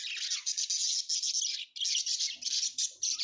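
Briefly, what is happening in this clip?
Caged budgerigars chattering: rapid high chirps and warbles overlapping.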